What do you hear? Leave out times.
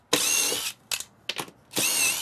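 Cordless impact driver running in four short bursts with a wavering whine, driving screws down into a floor panel, with a few light clicks and knocks between the bursts.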